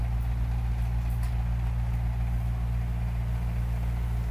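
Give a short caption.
Steady low hum with a faint hiss: room tone with no speech.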